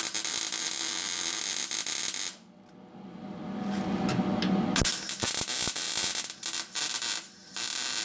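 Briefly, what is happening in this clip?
Gas-shielded MIG wire welder arc buzzing and crackling as steel reinforcement plates are tack-welded to a car's rear subframe mounts: three separate bursts.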